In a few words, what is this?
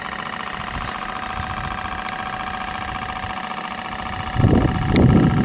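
wind noise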